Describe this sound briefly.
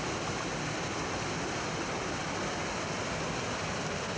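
Partly frozen waterfall, water pouring down icy rock ledges in a steady, even rush.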